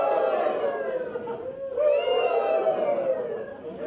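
Drawn-out, high-pitched voices in two long stretches that rise and fall in pitch. The second stretch starts about halfway through.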